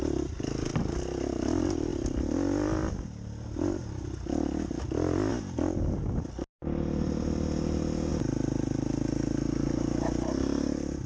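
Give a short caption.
Dirt bike engine heard from the rider's helmet, revving up and down in uneven bursts with clatter as the bike works over rough, rocky trail.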